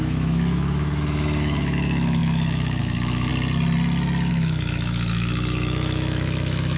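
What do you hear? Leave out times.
Suzuki Vitara's original 1.6-litre engine running hard at fairly steady revs.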